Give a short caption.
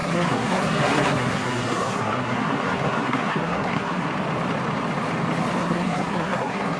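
Steady city road traffic noise: the mixed drone of car, bus and truck engines.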